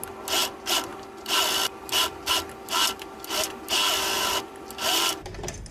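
Electric domestic sewing machine stitching in about nine short, stop-start runs as piping is sewn along a curved neckline, with a faint steady hum between runs. It stops shortly before the end.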